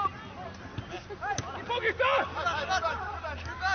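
Players shouting and calling to each other during a football match, several voices overlapping in short calls. Two sharp knocks stand out, one at the start and one about one and a half seconds in.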